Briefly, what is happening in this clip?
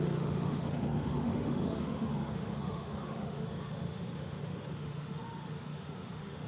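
A passing motor vehicle.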